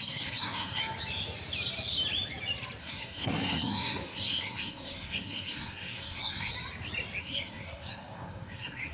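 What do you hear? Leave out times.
Many small birds chirping and twittering without a break, over a low steady hum.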